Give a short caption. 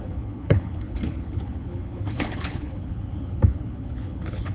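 Kitchen utensils and cookware being handled: a few sharp knocks and clinks, with two short scraping rattles, over a steady low hum.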